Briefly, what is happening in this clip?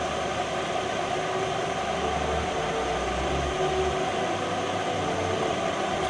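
Steady hiss of background noise with a faint whir beneath it, unchanging throughout.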